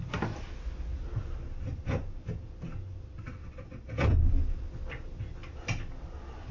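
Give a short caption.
Scattered light clicks and knocks.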